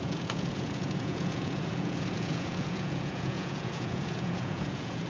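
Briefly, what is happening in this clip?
Steady noise inside a moving car's cabin: a low engine and road hum, with tyres on a rain-soaked road and rain on the car. A few faint clicks.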